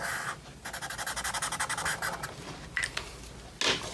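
Felt-tip marker squeaking and scratching on paper in quick back-and-forth strokes as a small shape is coloured in, followed by two sharp clicks near the end, the second louder.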